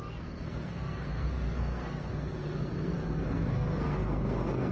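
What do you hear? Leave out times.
Road traffic rumbling past, swelling and fading as vehicles go by.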